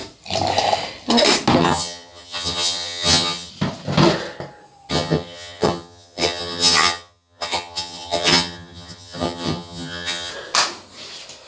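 Tea glasses, a spoon and other kitchenware clinking and knocking as they are handled: about a dozen sharp clinks and knocks at uneven intervals.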